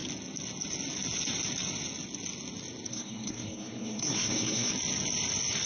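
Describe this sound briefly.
Vacuum cleaner hose with a crevice tool sucking spilled rice and bath salt out of carpet: a steady suction hiss with irregular surges of grains crackling and rattling up the hose as the tool moves through the piles.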